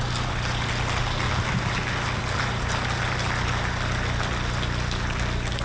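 Audience applause, fairly faint and steady, over a low steady hum.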